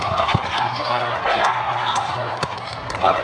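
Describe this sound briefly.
Indoor volleyball rally: players' voices and calls, the ball being hit, and short high squeaks of shoes on the court, over a steady low hum.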